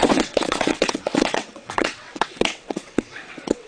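A small group clapping, mixed with laughter at the start; the claps come irregularly and thin out over the last second or two.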